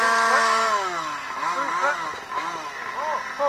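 Excited terriers whining and yelping: one long high whine that slides down in pitch, then a run of short rising-and-falling yelps.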